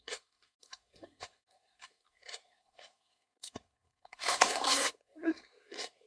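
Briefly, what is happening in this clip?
Raw yellow bell pepper being chewed: irregular crisp crunches.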